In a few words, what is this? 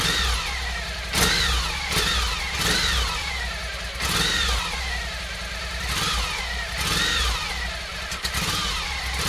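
motorcycle engine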